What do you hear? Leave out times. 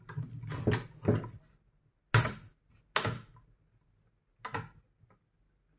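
A small hand tool working on the jammed metal gear mechanism of a cold spark machine. Soft scraping and handling noises come first.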